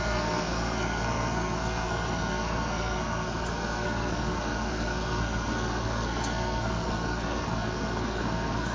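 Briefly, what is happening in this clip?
Electric motor and pusher propeller of a small RC foam airplane spooling up.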